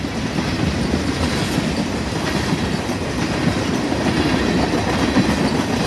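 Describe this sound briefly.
Freight train tank cars rolling past on the rails: a steady, loud rumble with the clickety-clack of wheels over rail joints.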